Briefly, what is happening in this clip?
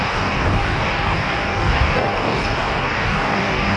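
Airbus A320 flight deck noise with the engines running on the ground.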